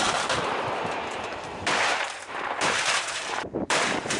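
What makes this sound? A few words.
gunshots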